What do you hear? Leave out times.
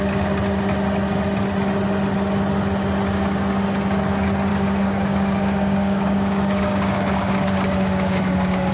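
Ditch Witch SK1550 mini skid steer running steadily with a constant hum while its saw trencher attachment cuts a trench through field turf and soil.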